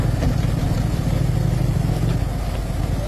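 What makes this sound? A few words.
engine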